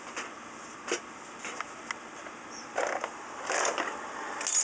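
Handling noises as packages are moved: a couple of light knocks, then louder rustling knocks about three seconds in and a shorter one near the end.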